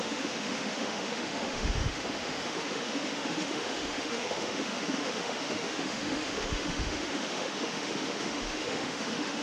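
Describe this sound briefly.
Rain-swollen creek running fast over rocks.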